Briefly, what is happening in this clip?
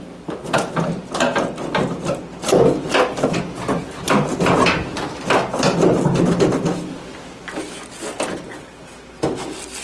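Irregular clicks, knocks and rubbing from hands and tools working on the sheet-metal cabinet and parts of an electric furnace being taken apart.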